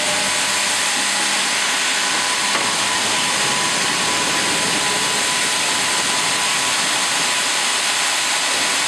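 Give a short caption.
Hydraulic vertical band saw cutting lengthwise through a log on a log carriage: a steady, loud hiss of the blade in the wood over the hum of the machinery.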